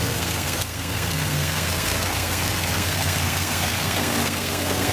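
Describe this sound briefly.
Small rock waterfall spilling over stacked stone ledges into a pond: a steady rush of falling water.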